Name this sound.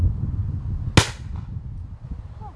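shotgun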